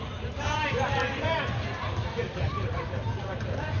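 Gymnasium background during a youth basketball game: faint, distant voices of players and spectators carrying across the hall over a steady low hum.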